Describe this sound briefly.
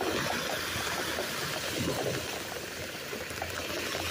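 Light rain pattering on a fabric beach umbrella: scattered drop taps over a soft hiss.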